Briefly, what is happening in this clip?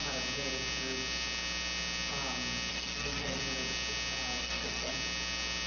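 Steady electrical mains hum and buzz in the sound system, with a woman's voice faint beneath it.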